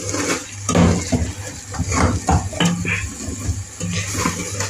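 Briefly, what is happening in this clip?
Wooden spoon stirring greens in an aluminium stockpot: irregular knocks and scrapes against the pot's metal sides and bottom, over a steady high hiss.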